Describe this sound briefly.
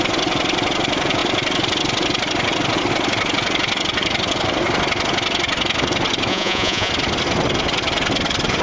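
A British Rail Class 26 diesel locomotive on the move, its Sulzer six-cylinder engine running, with wheels on the rails and rushing air in one steady din.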